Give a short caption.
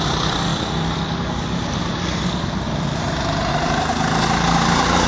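Go-kart engines running around the track.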